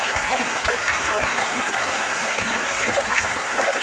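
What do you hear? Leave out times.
A shallow riffle of the Buffalo River at low water, running over rounded river stones: a steady babble dotted with many small gurgles and splashes.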